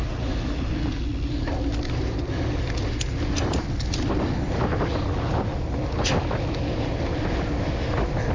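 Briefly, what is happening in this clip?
Steady wind rush and low rumble on the microphone of an action camera riding on a cyclocross bike at race speed, broken by a few sharp clicks and knocks.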